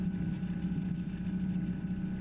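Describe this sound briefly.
The 21-foot Chaparral bowrider's engine running steadily while the boat is underway, a constant drone with no change in speed.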